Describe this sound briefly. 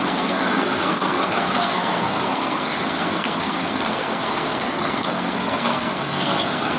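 Outdoor bird ambience: a few faint bird calls over a steady background hiss, with a constant high-pitched whine throughout.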